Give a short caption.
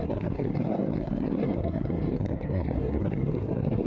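Steady rush of wind buffeting a helmet-mounted camera's microphone while riding a horse at speed.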